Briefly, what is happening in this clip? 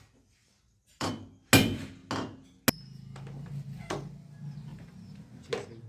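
A hammer driving large nails through a steel TV wall-mount bracket into a wall.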